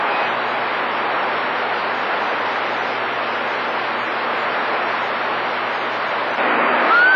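CB radio receiver on channel 28 giving a steady hiss of static on an open channel. Near the end a signal comes in: the hiss gets louder, and a short tone rises, holds and drops.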